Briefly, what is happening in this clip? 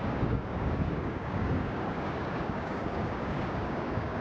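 Jet engines of a wide-body Airbus A330 airliner landing and rolling out on a wet runway.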